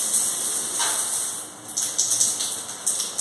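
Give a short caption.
Overhead shower running from the hot-water valve alone, a steady hiss of spray falling onto the tiled floor.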